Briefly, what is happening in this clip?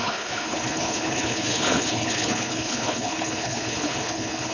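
Bandsaw running as its blade clips the protruding thin wood inserts off a walnut block, in several short cuts.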